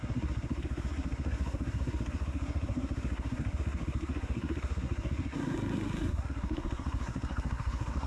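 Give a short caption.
Dirt bike engine running steadily as the bike is ridden along a trail, heard from on board.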